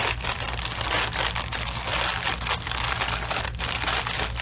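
Clear plastic bags of diamond painting drills crinkling continuously as hands squeeze and work through the bundle to pull one bag out.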